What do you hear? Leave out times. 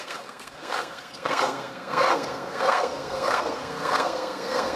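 Skateboard wheels rolling on smooth concrete, broken by sharp clacks as the board is popped, hits ledges and lands. It comes in several short runs separated by brief silences.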